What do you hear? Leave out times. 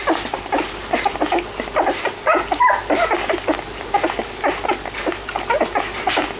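Week-old rough collie puppies nursing from their mother: a dense run of quick wet suckling clicks and smacks, with small squeaks in between.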